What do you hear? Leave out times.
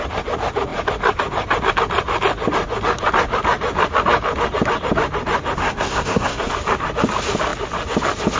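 Hand saw cutting through a log in a steady rhythm of back-and-forth strokes.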